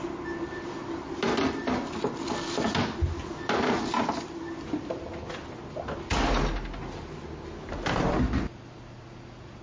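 Plastic food containers and lids being handled, knocked and set down on refrigerator shelves: a string of clatters and knocks, with a heavier thud a little past six seconds in and another clatter near the end. A low steady hum runs underneath and stops with them.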